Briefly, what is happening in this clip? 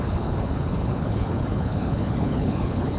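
Outdoor ambience: insects chirring in one steady high-pitched tone, over a low even background hiss.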